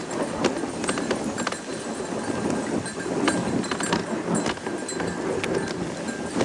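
A sled dog team running on snow: quick footfalls of many paws over the steady noise of sled runners sliding on the snow, with scattered sharp clicks. It grows louder near the end.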